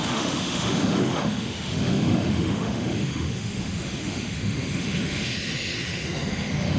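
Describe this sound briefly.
Airbus A380's four jet engines running loud and steady as the airliner moves along the ground, the rumble swelling and easing.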